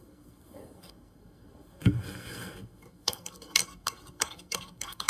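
A metal teaspoon stirring Milo and milk in a ceramic mug, clinking quickly and unevenly against the sides, starting about three seconds in. Before it, a single loud thump.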